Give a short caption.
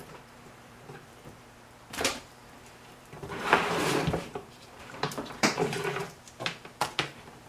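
Loose wiring harness being handled on a wooden workbench: wires rustling and plastic connectors clicking and knocking against the bench in irregular bumps as the bundle is lifted and sorted. A faint steady hum runs underneath.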